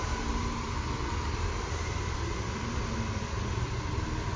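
Hand-held hair dryer blowing steadily, with a thin steady whine over the rush of air.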